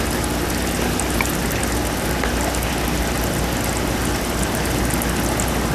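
Aquarium filter running: a low steady hum with faint water trickling, and two small clicks, the sharper one about two seconds in.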